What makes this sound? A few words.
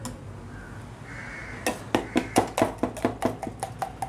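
spoon and pot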